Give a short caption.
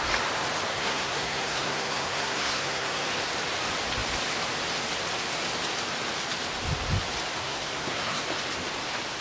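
Wind rustling through the leaves of native bush, palm fronds and bamboo: a steady hiss of foliage.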